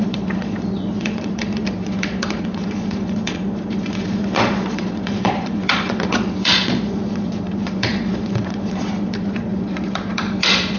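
Hard plastic clicks and knocks, irregular and a second or so apart, as the air cleaner's end cap is pressed and twisted onto its housing and its clamps are worked into place; a steady low hum runs underneath.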